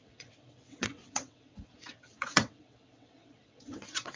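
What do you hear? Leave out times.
Tarot cards being handled: scattered short flicks and snaps.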